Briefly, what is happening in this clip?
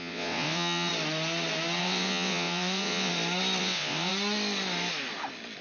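Chainsaw revving up and down several times.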